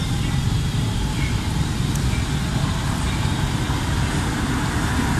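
Steady low outdoor rumble with no distinct event, of the kind left by wind on the microphone or distant traffic.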